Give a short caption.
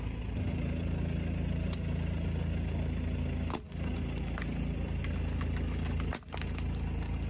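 A car's engine idling steadily while its tyre rolls slowly over objects on asphalt and crushes them.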